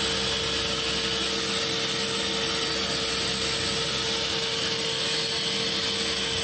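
The turboprop engines of a CAL FIRE Air Attack plane, heard from inside the cockpit as the plane taxis. They make a steady, loud whine with a constant droning tone and a strong hiss. A short rising squeak comes near the end.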